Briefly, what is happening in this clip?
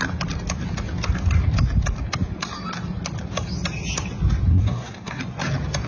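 Golden snub-nosed monkey chewing fruit at close range: many sharp, irregular clicks and smacks of its mouth over a low rumble.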